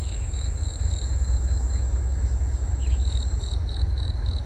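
Insects chirping: a steady high trill that stops a little past the middle, and a pulsing chirp about five times a second that pauses midway, over a low rumble.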